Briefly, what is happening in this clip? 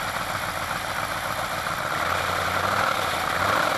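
Alfa Romeo Montreal V8 with Spica mechanical fuel injection running on its first test run after head-gasket and cylinder-head work.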